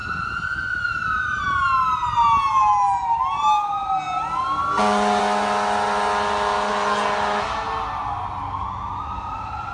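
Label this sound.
fire engine siren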